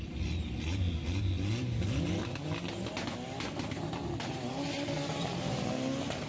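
Two hatchback drag cars at the start line, engines revving, then launching and accelerating hard away. The engine pitch climbs in several rising sweeps as they shift up through the gears.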